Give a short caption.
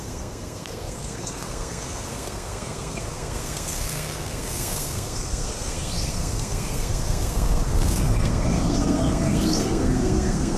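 Grassy field ambience: an insect chirping in an even, repeating high pulse, with scattered bird chirps.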